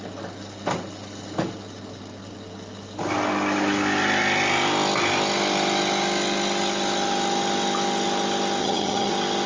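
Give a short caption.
Nespresso CitiZ capsule machine's pump buzzing steadily while it brews coffee into a cup.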